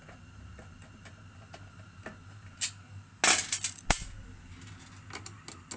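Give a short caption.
Scattered metallic clicks and clinks of a screwdriver working the screws out of a National NV-7500 VCR's sheet-metal bottom cover.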